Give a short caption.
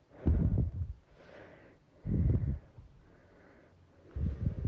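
A person breathing hard, a string of about nine loud huffing breaths in and out.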